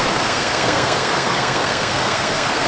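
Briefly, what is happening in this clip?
Waterfall cascading down over rocks: a steady, unbroken rush of falling water.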